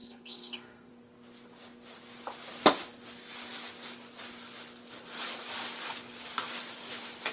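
Rustling and scraping of gift packaging being rummaged through and a cardboard box picked up, with a sharp knock about three seconds in and scattered clicks.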